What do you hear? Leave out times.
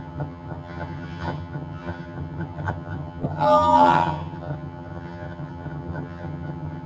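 A worn-out man lying on a gym mat after a hard timed workout, breathing hard.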